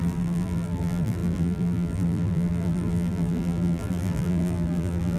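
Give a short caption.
Jet airliner's landing roll heard from inside the cabin, spoilers up just after touchdown: a loud, steady low rumble.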